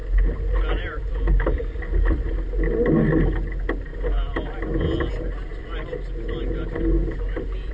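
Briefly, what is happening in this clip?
Outboard motor of a small inflatable powerboat running steadily at low speed, a constant low hum with a steady mid-pitched tone.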